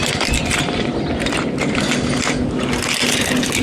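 Scattered light clicks and rustling of a fish and gear being handled on the boat during weighing, with a faint steady hum in the second half.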